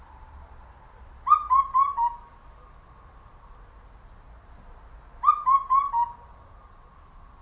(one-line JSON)
{"title": "안마산에서 올빼미의 방송 Night Owl broadcast on Ahnma-san", "date": "2019-06-01", "description": "A rather strong, undeterred night bird (Owl?)...very close to a built up area in Chuncheon...broadcasting from the same general area every night for 1 week now (since Friday May 31st)...a nice echo can be heard returning from the surrounding apartment blocks...", "latitude": "37.85", "longitude": "127.75", "altitude": "127", "timezone": "GMT+1"}